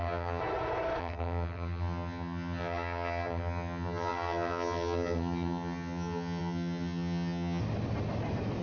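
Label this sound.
freight train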